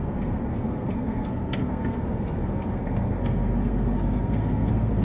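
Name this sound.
car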